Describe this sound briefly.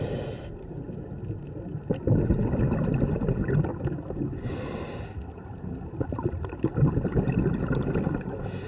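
Scuba diver breathing through a regulator underwater.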